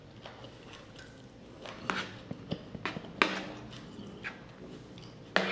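Two young pets squabbling out of sight, several short sharp animal sounds with the loudest near the end, mixed with chewing and a metal spoon scraping a plate.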